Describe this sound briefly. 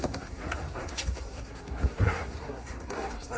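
Alaskan malamutes shuffling and sniffing about on brick paving.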